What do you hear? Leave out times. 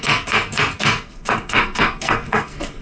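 Kitchen knife slicing an onion on a cutting board.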